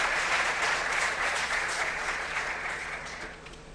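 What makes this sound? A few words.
audience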